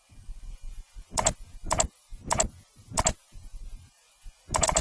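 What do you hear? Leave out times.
Computer mouse and keyboard clicks, scattered and irregular, some in quick pairs, about twenty in all.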